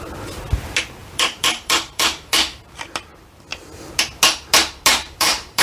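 Hammer blows on the end of a screwdriver held against the back cover of a Case 580SK transaxle, aimed at a stubborn cover that is not coming off easily. Sharp metallic strikes come about three half a second in two runs, with a pause in the middle.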